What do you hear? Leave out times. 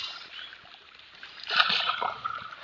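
Pond water splashing and sloshing in about five separate bursts as a drag net is hauled through the shallows.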